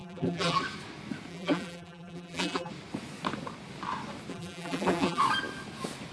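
Firefighter's turnout gear and air-pack cylinder knocking and scraping against a wooden picnic table and concrete floor as he crawls under the table. Several sharp knocks with rustling between them, bunched together around four and a half to five and a half seconds in.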